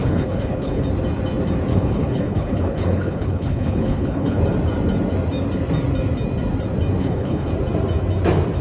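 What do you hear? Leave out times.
Freight train of autorack cars rolling through a grade crossing, its wheels rumbling and clacking steadily on the rails, with a few sharp clanks. Over it the crossing's RACO mechanical bells ring in a fast, unbroken rhythm.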